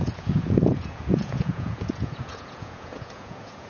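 Irregular low thumps and rumble from walking with a handheld camera, footsteps and handling noise together. They are loudest in the first two and a half seconds, then settle to a quiet background.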